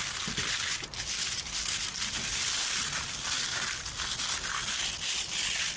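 Aluminium foil crinkling and crackling as hands wrap and press it tightly around a loaded kebab skewer: a continuous rustle of many small, irregular crackles.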